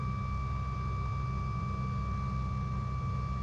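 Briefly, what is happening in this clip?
Silent 2 Electro self-launching glider's electric motor and propeller running during the climb, heard from inside the cockpit: a steady whine over a low drone.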